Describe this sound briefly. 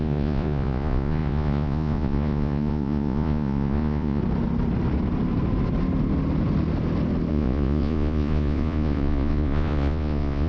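Onboard sound of a Honda-powered racing kart's engine running hard, its pitch slowly rising and falling several times as it speeds up and slows down around the track, over a steady rushing noise.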